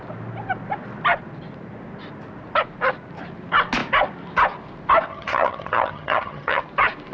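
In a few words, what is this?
dog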